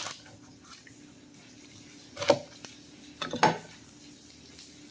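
Chef's knife cutting through an onion onto an end-grain wooden cutting board: three sharp knocks of the blade on the wood, the last two about a second apart and the loudest. Under them is a faint steady fizzing from potatoes frying in butter and oil.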